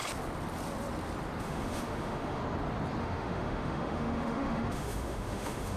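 A plastic food pouch crinkling briefly at the very start, then a steady rumbling background noise with no clear tones.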